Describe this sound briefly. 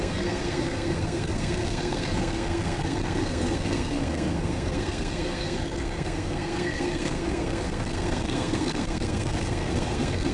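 A freight train of covered hopper cars rolling past: a loud, steady rumble and rattle of steel wheels on the rails.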